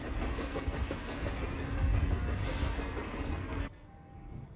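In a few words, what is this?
machinery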